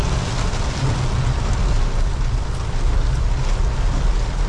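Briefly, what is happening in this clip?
Mahindra Bolero driving through heavy rain on a waterlogged road: a steady low engine and road rumble under a continuous hiss of rain and water.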